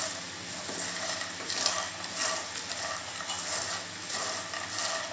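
Puffed lotus seeds (phool makhana) frying in ghee and being stirred with a wooden spatula in a coated frying pan: a light sizzle under a scraping rustle with each stroke, about one stroke a second.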